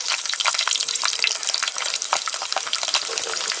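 Garlic cloves frying in hot oil in an earthen clay pot: a steady loud sizzle with constant small crackles and pops. Near the end a ladle starts stirring them.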